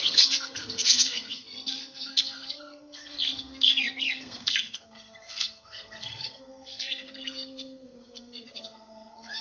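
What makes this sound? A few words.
budgie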